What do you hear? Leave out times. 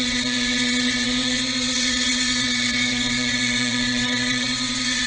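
Dremel rotary tool running at steady speed, its bit grinding the metal bracket of an LED headlight bulb and throwing sparks. A steady whine with a grinding hiss over it.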